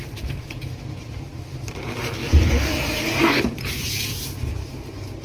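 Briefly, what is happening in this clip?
Cloth rustling and scraping as a fabric cover is handled and folded, over a steady low rumble, with a few light knocks.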